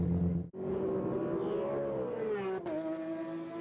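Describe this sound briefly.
Porsche 911 GT1's twin-turbo 3.2 L flat-six running steadily up close. After a cut, race car engines accelerate around a circuit, their pitch climbing through the gears and dropping at each shift, with several cars passing.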